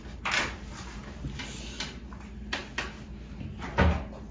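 A few short clicks and knocks over a faint low hum, the loudest about four seconds in.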